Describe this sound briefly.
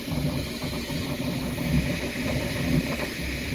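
Sharp plastic clicks and rattles as parts are handled and fitted in a Bambu Lab AMS filament unit.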